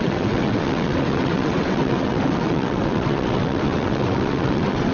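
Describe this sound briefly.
Mountain stream running fast over rocks and small cascades: a steady rush of whitewater.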